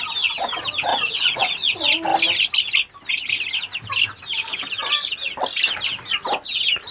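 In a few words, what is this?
chicks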